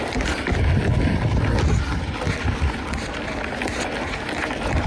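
Wind buffeting the microphone of a camera on a moving mountain bike, an uneven low rumble, with scattered short clicks and rattles from the bike on the trail.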